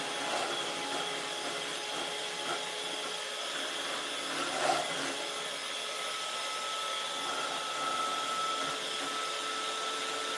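Electric hand mixer running steadily with a whine, its beaters churning through chocolate cake batter in a bowl.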